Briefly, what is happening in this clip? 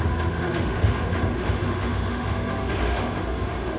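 Chamberlain garage door opener running: a steady motor hum and drive rumble as the sectional door travels along its tracks, set off by the newly reprogrammed remote.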